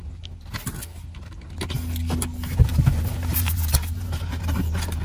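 Clicks and knocks of a cable being pushed into plastic interior trim of a car, over a steady low hum that gets louder about one and a half seconds in.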